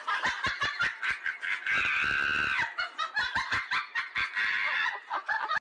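A person's voice shrieking and laughing over a quick run of slaps as a hand and a dog's paw strike each other in a fast hand game. It cuts off suddenly near the end.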